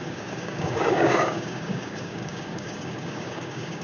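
Steady hiss from an open live-stream microphone line, with a brief louder burst of noise about a second in.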